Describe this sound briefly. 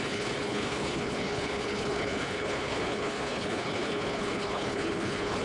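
Heavy machinery running steadily.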